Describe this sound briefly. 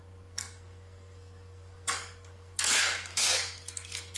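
A paper label being picked and torn off a soft plastic bottle.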